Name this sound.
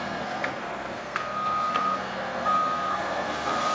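wheel loader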